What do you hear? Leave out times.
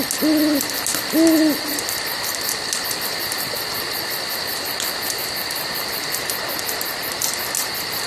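Night-time ambience: insects trill steadily throughout, with scattered sharp pops and clicks.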